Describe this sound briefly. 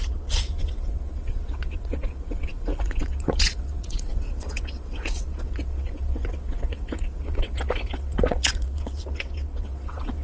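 Close-miked eating of soft taro-paste filled sponge cakes: biting and chewing with many sharp, irregular mouth clicks, over a steady low hum.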